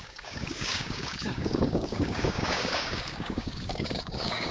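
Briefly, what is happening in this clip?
River water splashing and sloshing close to a cell phone microphone, with wind buffeting the mic. The noise runs on loud and irregular, with many short splashy surges.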